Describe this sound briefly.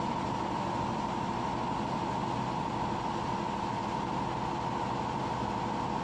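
Steady machine hum from a powered-up CNC wood lathe, with a constant high-pitched whine over a lower drone.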